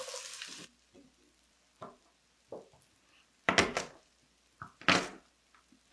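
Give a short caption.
A utensil beating rapidly in a bowl, as when whisking eggs.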